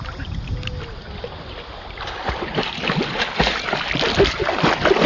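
River water splashing and churning as a German Shepherd swims past a man wading waist-deep. Low and steady at first, the splashing turns louder and busier about one and a half seconds in, with sharp slaps and low thuds of water right at the microphone.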